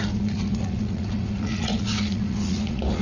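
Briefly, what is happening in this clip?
A spoon stirring and folding thick cake batter in a mixing bowl: soft squelching with a handful of sharp knocks of the spoon against the bowl, over a steady low hum.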